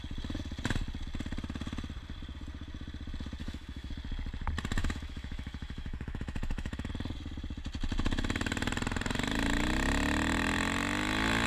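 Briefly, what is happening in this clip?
A vehicle engine running steadily.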